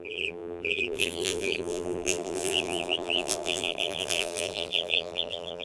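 Birds chirping: many short, quick high chirps, repeated throughout, over a steady low rushing background, with a few sharp clicks in the first half.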